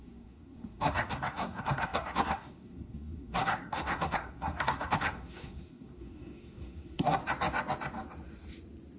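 A coin scraping the latex coating off a scratch-off lottery ticket. It comes in several bursts of quick back-and-forth strokes with short pauses between.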